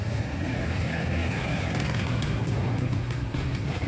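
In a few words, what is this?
traffic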